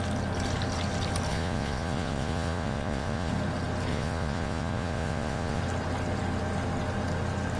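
Green liquid rust remover poured in a steady thin stream from a plastic bottle into a plastic measuring jug, trickling continuously without a break.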